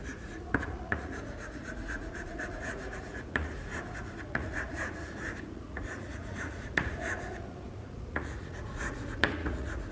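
Chalk writing on a chalkboard: faint scratching of the chalk stick, broken now and then by sharp taps as it strikes the board.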